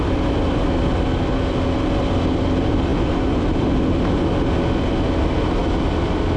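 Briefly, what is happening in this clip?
Motorcycle engine running steadily in fourth gear on an uphill climb, labouring under load even with the throttle open, over a steady rush of wind and road noise.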